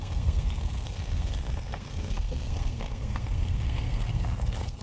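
Battered banana fritters deep-frying in boiling oil: a steady sizzle with many fine crackles, over a low rumble.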